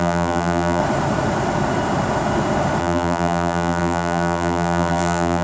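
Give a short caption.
Steady cabin noise inside a Boeing 737-800 on final approach: the CFM56 engines and air rushing over the airframe make an even, unbroken rumble and hiss.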